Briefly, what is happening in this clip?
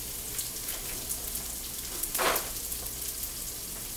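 Cubed chicken breast frying in oil in a nonstick skillet, a steady sizzle with fine crackling pops as the pieces brown and crisp.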